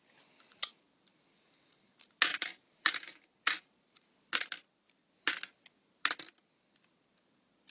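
Brass revolver cartridge cases clinking: a sharp click about a second in, then six metallic clinks about two-thirds of a second to a second apart, each with a quick rattle of bounces.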